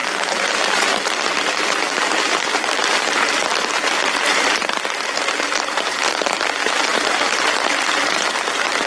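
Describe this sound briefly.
Steady rain falling, with many sharp drop hits close by.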